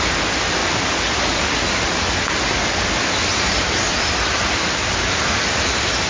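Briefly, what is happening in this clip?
Steady rushing of a mountain valley stream, an even wash of water noise.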